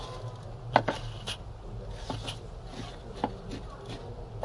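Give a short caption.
A wooden spatula stirring chopped vegetables in an aluminium pan.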